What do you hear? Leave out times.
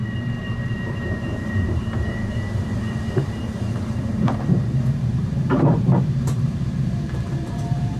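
Siemens Avenio tram's electric drive whining down in pitch as it brakes to a stop, with the running rumble fading. At the stop there are several knocks from the doors.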